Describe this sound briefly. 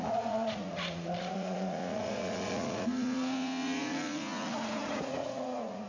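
Small Fiat Seicento hillclimb race car at full throttle, its engine note climbing and dropping through gear changes and lifts into the bends.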